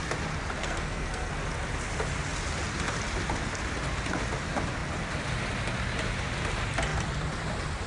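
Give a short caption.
Steady heavy rain pouring down on a road and roofs, a dense even hiss.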